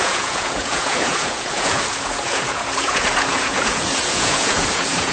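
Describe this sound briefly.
Crocodiles and gazelles thrashing in a river.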